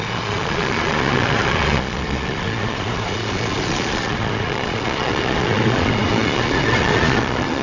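A long multiple-unit passenger train passing and running away: a rumble of wheels on rail over a steady low running hum. It builds and stays loud, then starts to fade near the end.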